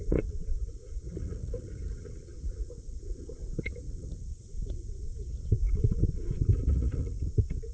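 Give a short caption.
Water and bubbles heard underwater through a camera's waterproof housing.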